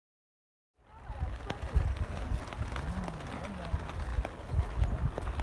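Wind rumbling on a phone microphone, with knocks and rubbing from the phone being handled and carried on foot. It cuts in suddenly about half a second in, after dead silence.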